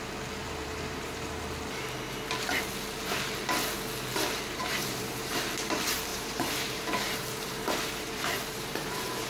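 Wooden spatula stirring chopped okra and onions in an aluminium kadai, knocking and scraping against the pan about once or twice a second from a couple of seconds in, over a faint steady sizzle of the vegetables frying on low flame.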